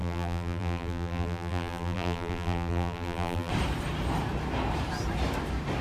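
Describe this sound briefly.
Steady low rumble of a passenger railroad coach running through a rail tunnel, heard from inside the car.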